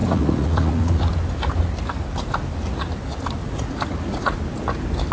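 A wild boar chewing raw cassava root: faint, irregular crunching clicks.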